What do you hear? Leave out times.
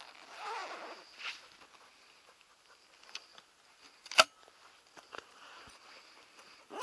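Close rustling and handling noise at the microphone.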